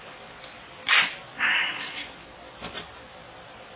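A sharp tap about a second in, from a paint-stirring stick being set down on the work table, followed by a short rustle and two lighter clicks near the end.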